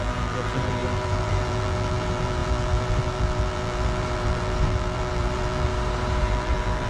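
Gilbarco Veeder-Root diesel dispenser pumping fuel into a vehicle's tank: a steady hum of the pump motor with fuel rushing through the hose and nozzle, several steady whining tones over a low rumble.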